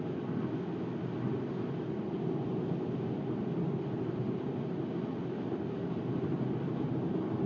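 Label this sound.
car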